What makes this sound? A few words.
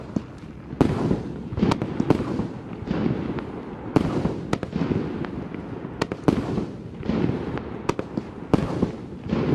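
firework cake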